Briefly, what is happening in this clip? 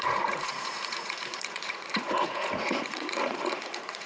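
Scuba regulator exhaust heard underwater.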